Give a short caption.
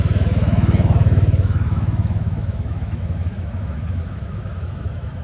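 Road traffic.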